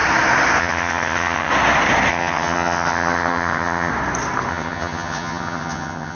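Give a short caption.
Cars passing on a road.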